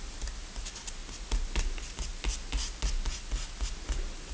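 Kneaded eraser rubbing pencil construction lines off watercolour paper: faint, irregular rubbing strokes on the paper.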